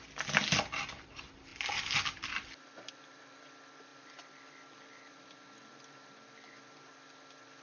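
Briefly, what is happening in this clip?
Food-prep handling sounds.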